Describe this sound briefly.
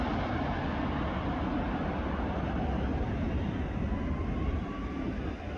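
Jet engines of a Boeing 787 airliner fading away after it passes low overhead on final approach.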